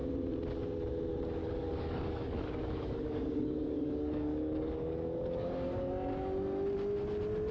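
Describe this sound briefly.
Sport motorcycle engine running steadily at highway speed, with wind rushing over the microphone.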